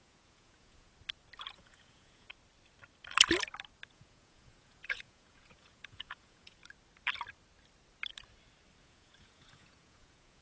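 Water sounds picked up underwater by a diving camera: scattered clicks and short gurgling bursts, the loudest about three seconds in.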